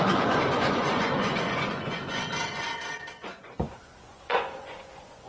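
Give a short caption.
Norwood LumberMate portable band sawmill running as its saw head travels along the track through a log.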